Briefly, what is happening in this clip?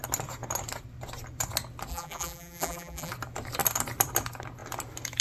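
Light, irregular clicks and ticks of metal parts as a rod-end is screwed by hand into the body of an aftermarket engine torque damper.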